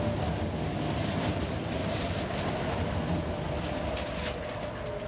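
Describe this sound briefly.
Sheffield Supertram Siemens-Duewag trams running on the line and through the stop: a steady whine over the sound of wheels on rail.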